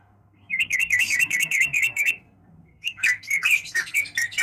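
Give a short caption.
Yellow-vented bulbul calling.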